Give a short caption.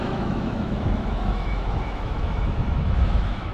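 Road traffic noise: a steady motor-vehicle hum and rumble.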